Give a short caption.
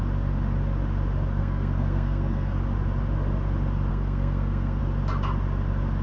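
Small flatbed truck's engine running steadily, driving the hydraulics of the Unic mini crane on its bed while the crane is worked. A few light metal clanks.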